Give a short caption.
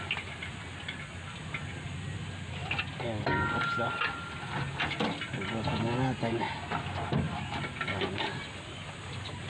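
Rusted steel exhaust pipe and muffler being worked loose from under a jeep: scattered metal knocks and clinks.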